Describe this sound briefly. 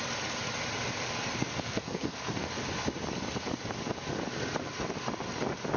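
Pontiac Firebird's engine idling under an open hood.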